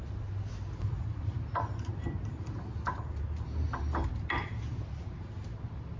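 A handful of light metallic clicks and taps as brake pads and their clips are handled at a rear brake caliper bracket; the sharpest comes a little under four and a half seconds in. A steady low hum runs underneath.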